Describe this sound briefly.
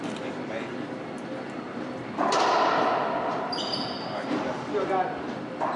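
Racquetball play in an enclosed court: sharp echoing smacks of racquet on ball and ball on walls, with sneakers squeaking on the hardwood floor.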